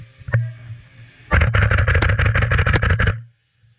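Airsoft rifle firing: a single shot, then a rapid full-auto burst of just under two seconds at about a dozen shots a second, which cuts off suddenly.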